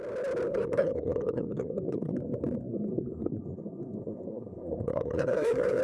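Muffled underwater noise heard through a camera's waterproof housing: a dense, low rush of water with scattered clicks and crackles. The clicks thin out for a couple of seconds in the middle.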